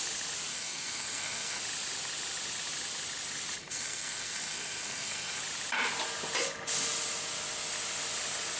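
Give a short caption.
Badger Renegade Velocity R1V airbrush spraying fine lines with its Fine Line air head: a steady high hiss of air that drops out briefly several times between strokes.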